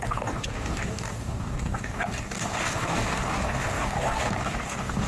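Water splashing and trickling at the surface as a swimmer in a snorkel mask duck-dives and kicks down beside a boat, with many small sharp splashes and drips.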